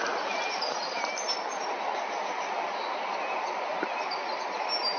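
Outdoor ambience: a steady hiss with short, faint bird chirps scattered throughout, and a few light ticks in the first two seconds.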